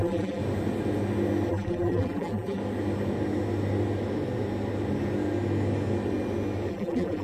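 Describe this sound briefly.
Stephan UMSK 24 universal machine running at full speed, about 3000 rpm, chopping and mixing surimi paste with ice and salt: a loud, steady motor hum and whine.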